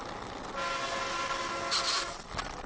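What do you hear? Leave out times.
Loud engine and road noise heard inside the cab of a truck-mounted crane on the move.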